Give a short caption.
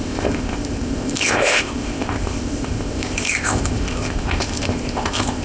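Close-miked eating of Choco Pie dipped in whipped cream.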